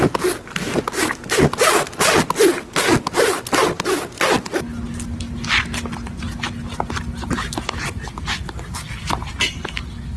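Rapid rhythmic rubbing and scraping right against the microphone, as a horse's muzzle and halter work against it, for about five seconds. It then cuts to a steady low hum with a few sharp taps.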